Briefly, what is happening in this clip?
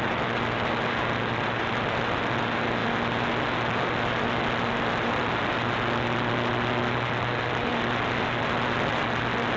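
RC airplane's motor and propeller heard through a camera mounted on the plane: a loud, steady drone mixed with rushing air.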